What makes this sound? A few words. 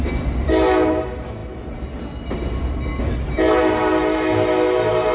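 train horn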